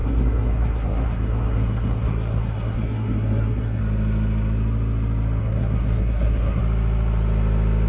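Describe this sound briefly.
Case 1845C skid steer's diesel engine running.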